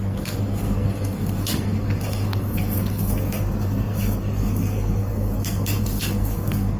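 Hands pulling at a crinkly toy-packaging wrapper to get it open, with scattered small crackles and clicks over a steady low hum.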